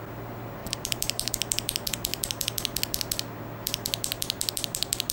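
A single stock, unlubricated Akko Starfish mechanical keyboard switch pressed and released rapidly between fingers close to the microphone. It gives quick, sharp clacks in two runs, starting about half a second in, with a short pause about halfway.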